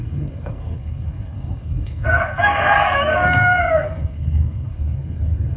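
A rooster crowing once, one call of about two seconds that drops in pitch at the end.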